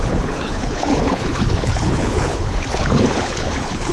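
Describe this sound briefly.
River water splashing and rushing against a kayak's bow as it runs a riffle of small standing waves.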